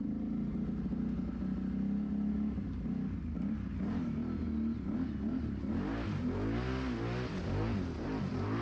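ATV engine running steadily, then from about five and a half seconds in revving up and down again and again as the quad is driven through a thick mud rut.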